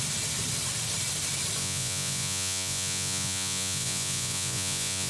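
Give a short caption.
Grain running through an Arska seed cleaner on a grain dryer, heard as a steady rushing hiss as it pours through the sieve and out of the outlet. A steady machine hum runs under it in the first part.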